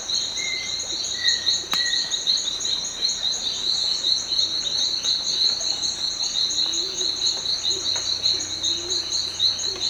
Soundscapes > Nature
Late morning in a Panamanian rainforest. Some persistent insects and a few birds. Water drops fall on leaves.
ambience, tropical, field-recording, forest, soundscape, birds, outside, water, relaxing, nature, insects, drip